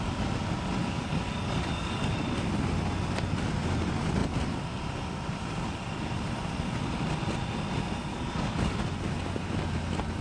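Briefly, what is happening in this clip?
Yamaha Super Ténéré motorcycle engine, a parallel twin, heard from the rider's seat. It runs steadily at low speed.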